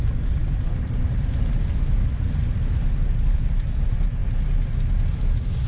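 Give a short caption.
A Duramax diesel pickup's engine drones steadily with road noise, heard from inside the cab while driving. The engine note steps to a new pitch a few times.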